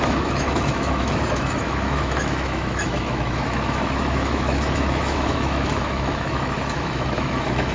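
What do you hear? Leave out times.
Quad bike (ATV) engines running steadily as several ATVs ride along a dirt trail. A constant low engine hum sits under a steady wash of driving noise.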